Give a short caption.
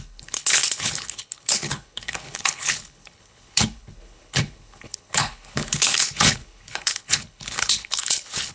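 Thick clear 'Ultra Violet' slime, inflated and stretchy, worked by hand. It gives crackling clusters of bubble pops in bursts, with short pauses between them.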